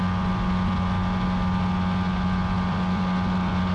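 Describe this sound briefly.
Small outboard motor pushing an open dinghy across the water.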